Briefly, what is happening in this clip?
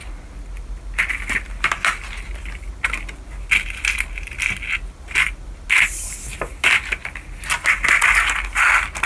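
Crinkling and rustling of a clear plastic blister pack of metal eyelets being handled and opened, with many sharp, irregular clicks of the stiff plastic.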